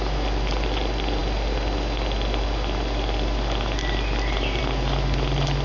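Kitten purring as a low, steady rumble right at the microphone, with fur brushing and crackling against it.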